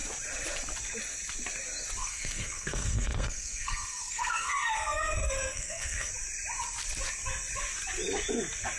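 A dog whining, a run of high, wavering calls from about four seconds in, with a fainter whine near the end. A low thump comes about three seconds in.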